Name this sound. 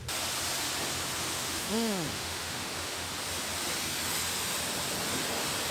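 pressure washer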